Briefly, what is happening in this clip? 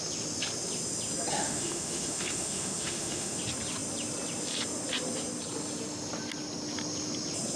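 Insect chorus.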